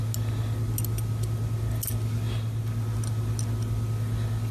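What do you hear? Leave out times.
Scattered faint clicks of metal dissecting forceps and scissors working at a pinned earthworm.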